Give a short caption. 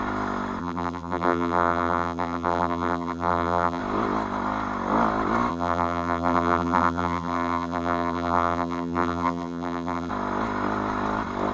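Dirt bike engine revving up and easing off over and over as the bike is ridden, its pitch rising and falling with the throttle.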